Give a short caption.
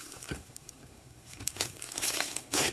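Hands kneading and squeezing a thick glossy slime full of small foam beads, making dense, irregular crackling and clicking that comes in clusters with brief lulls.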